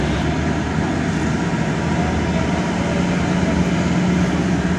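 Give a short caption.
SA139 diesel railcar heard from inside while running between stations: a steady low engine hum over an even rumble of wheels on track.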